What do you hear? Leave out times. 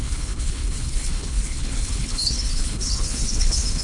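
Steady breeze with a low wind rumble and rustling leaves.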